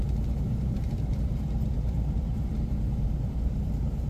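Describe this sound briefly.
Semi-truck's diesel engine running steadily with low road rumble, heard from inside the cab while hauling a heavy 43,000-pound trailer load.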